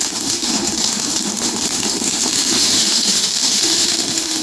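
Hard plastic wheels of a child's ride-on toy car rolling over rough concrete and dirt as it is pushed along: a steady rattle.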